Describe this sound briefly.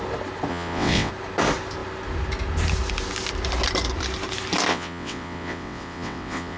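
Scattered clicks and rustles of a cardboard trading-card box being handled and opened.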